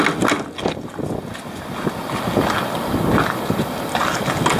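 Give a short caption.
Scuffs and knocks of someone moving around and handling a steel dumpster.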